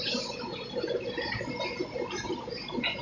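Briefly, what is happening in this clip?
Aquarium water bubbling and trickling, a busy, uneven patter of small splashes.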